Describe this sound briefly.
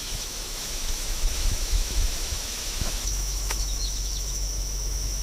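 Steady high-pitched chorus of insects singing over a marsh meadow, with a low rumble of wind on the microphone and a few faint ticks.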